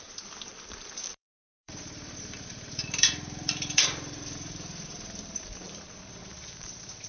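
Steady hiss of rain falling on a wet lane. A scooter's engine hums low as it rides away, and two sharp metallic clanks of an iron gate being latched come about three and four seconds in.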